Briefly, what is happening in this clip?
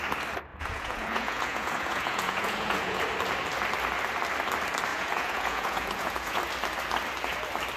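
Audience applauding steadily, with voices mixed into the clapping.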